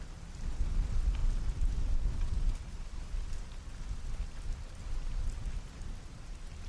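Rain falling, with scattered drop ticks and a deep low rumble, loudest about a half to two and a half seconds in and then slowly easing off.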